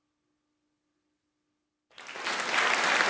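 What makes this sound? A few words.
applause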